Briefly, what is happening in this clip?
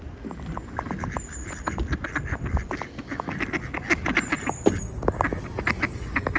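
Mallard ducks quacking on the water, among many short clicks and taps, with a few faint high chirps.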